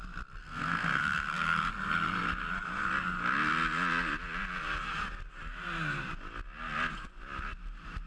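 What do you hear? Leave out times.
Suzuki motocross bike engine revving hard, its pitch climbing and dropping again and again as the rider accelerates, shifts and brakes around the track, with rattling and wind on the bike-mounted camera.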